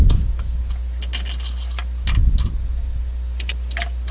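Light clicks and taps of metal parts being handled as the Z-axis assembly is fitted onto the upright of a homemade pipe-frame CNC router, with two dull low thumps, one at the start and one about two seconds in, over a steady low hum.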